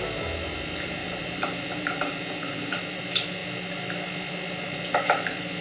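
Plastic spoon stirring a thick paste in a small glass bowl, tapping the glass with scattered light ticks over a faint steady hum.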